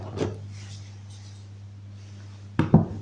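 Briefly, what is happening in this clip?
Unpacking a Bosch PTK 3.6 LI cordless stapler from its cardboard box: rustling and handling of the box and parts, with scattered sharp clicks and knocks.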